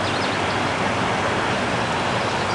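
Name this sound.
outdoor ambience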